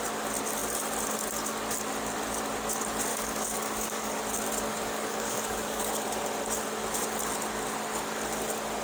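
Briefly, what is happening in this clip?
Light crackling rustles and small ticks of a long strand of chair cane being wound by hand into a coil, over a steady low hum.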